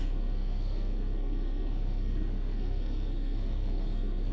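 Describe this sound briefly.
A tack rag rubs over the panel.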